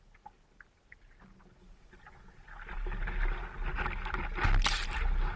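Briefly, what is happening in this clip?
Water rushing and splashing around a surfboard riding and paddling through surf, picked up by a camera mounted on the board's nose, with wind on the microphone.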